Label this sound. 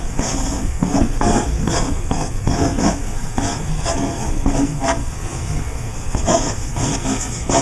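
pen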